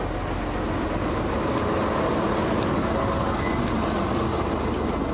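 Diesel locomotives of a container freight train running slowly past at close range, with a steady engine rumble.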